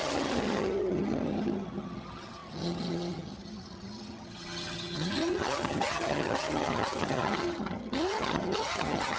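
Lamborghini Aventador S's V12 on a straight-piped Capristo exhaust revving up and down as it drives, then from about halfway a run of quick, sharp throttle blips. Crackling pops from the exhaust come in near the end.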